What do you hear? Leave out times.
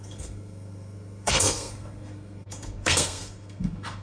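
Pneumatic nailer on an air hose firing several times at uneven intervals, each shot a sharp crack with a short hiss of air.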